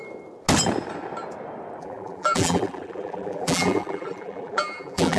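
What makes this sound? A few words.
shotgun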